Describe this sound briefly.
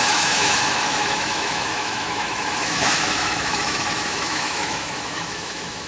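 Hot water being poured into freshly cooked caramel.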